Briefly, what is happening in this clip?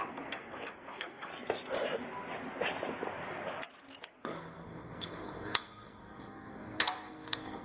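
Hand ratchet clicking in short runs, with scattered metal tool clinks, while tightening the front lower ball joint stud nut, the stud held from turning by an 8 mm Allen key.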